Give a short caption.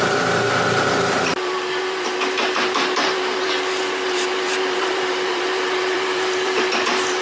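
Workshop handling sounds: heavy wooden timber blocks and clamp parts being set down and shifted, giving scattered sharp knocks and clatters over a steady background hum.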